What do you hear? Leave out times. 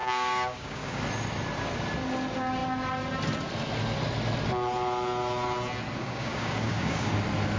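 Heavy trucks' diesel engines running as the lorries pull out one after another.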